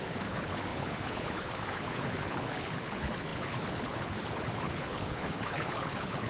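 Steady rushing of a waterfall's white water cascading over rocks.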